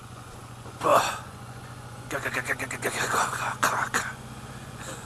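Triumph Bobber Black's 1200cc liquid-cooled parallel-twin engine running steadily at low road speed, heard from the rider's position. Short bits of indistinct voice come over it about a second in and again around two and a half to three and a half seconds in.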